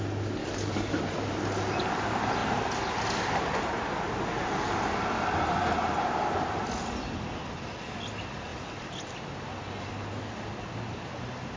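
City street traffic, a tram and cars passing close, loudest from about two to seven seconds in, over a steady low engine hum.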